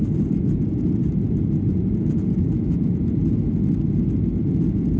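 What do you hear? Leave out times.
Cabin noise inside a Boeing 737-800 climbing after takeoff: the steady, low-pitched sound of its CFM56-7B turbofan engines and the rushing air, heard through the fuselage.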